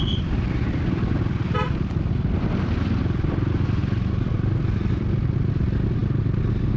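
Motorcycle engine running steadily under way, with a short vehicle horn toot about one and a half seconds in.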